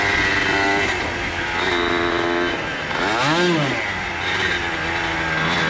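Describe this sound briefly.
Mini bike engine being ridden hard on a dirt trail, its pitch rising and falling quickly as the throttle is worked.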